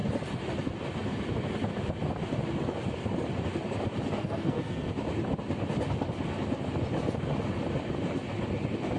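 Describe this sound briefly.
Passenger express train running on the rails, heard through the coach's open window: a steady rumble and clatter of the wheels with wind noise.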